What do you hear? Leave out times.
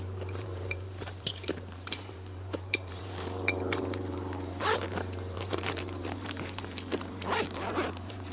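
Rustling, scraping and clicking of camping kit being handled and pulled out of a backpack, with zip sounds from its pouches.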